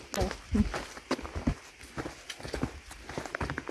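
Footsteps of hikers walking on a dirt forest trail strewn with dry leaves and twigs: uneven crunches and knocks, the sharpest one just after the start.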